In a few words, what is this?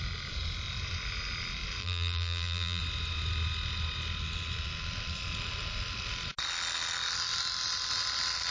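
electric shaver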